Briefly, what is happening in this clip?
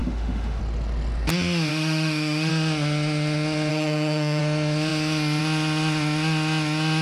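A low steady rumble.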